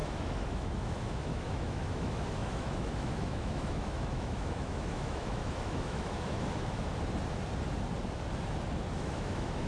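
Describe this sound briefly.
A car driving at steady speed: a constant low rumble of tyre and road noise mixed with wind noise on the microphone.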